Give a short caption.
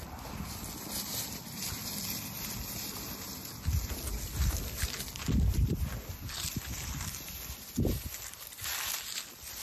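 Footsteps and small paws rustling through dry grass and fallen leaves as puppies scamper about.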